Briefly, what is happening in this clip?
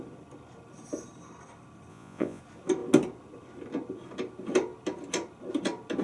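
Reese Universal contact grill being handled: its lid is lifted and set on the hinge brackets, giving irregular clicks, knocks and rubbing of metal and plastic parts.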